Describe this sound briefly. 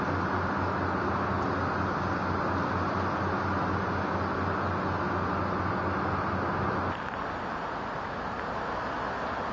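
Hurricane wind and heavy rain: a loud, steady rushing noise that changes abruptly several times.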